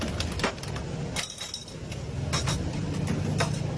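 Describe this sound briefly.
A metal spoon stirring and clinking rapidly against stainless steel jugs while condensed milk is mixed, over steady background noise.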